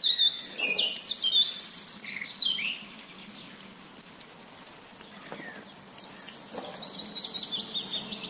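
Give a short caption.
Songbirds singing in several bursts of rapid high chirps and trills, over a faint steady hiss of meat sizzling as it deep-fries in oil in a cauldron.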